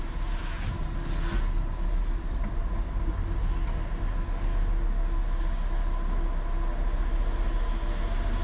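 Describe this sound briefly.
Low, steady rumble of a car driving slowly along inside a Eurotunnel shuttle's enclosed car-carrying wagons.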